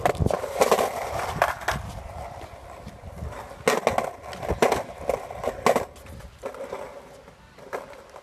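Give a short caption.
Skateboard wheels rolling over a concrete skatepark surface in a continuous rumble.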